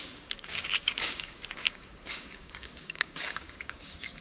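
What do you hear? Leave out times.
A cat eating dry kibble: quick, irregular crunches as it bites and chews the pellets.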